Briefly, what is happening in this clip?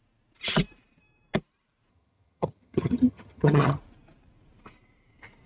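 Sharp clicks and knocks from handling an electric screwdriver and the opened laptop on a work surface.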